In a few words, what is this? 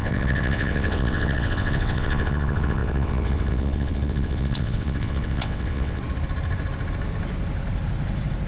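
outboard motor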